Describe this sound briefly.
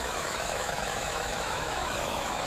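High-pressure jet-wash lance spraying water: a steady hiss that holds at one level throughout.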